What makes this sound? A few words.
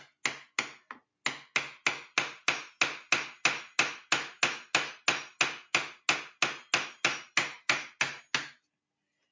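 hammer and chisel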